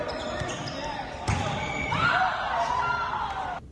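Indoor volleyball rally in a sports hall: a sharp ball strike about one and a half seconds in, followed by players' voices calling out. The sound cuts off suddenly near the end.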